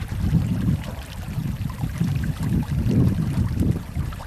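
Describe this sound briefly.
Bridge Creek flowing into a lake: a steady rush of running water.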